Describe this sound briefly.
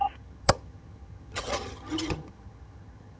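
A run of separate small mechanical sounds as a folding wooden LED task lamp unfolds and folds: sharp clicks, scraping and rustling movements, and two long hisses, with quiet gaps between them.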